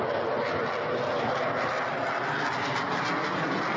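Military jet aircraft flying over, its engine noise a steady rushing drone that slowly grows louder.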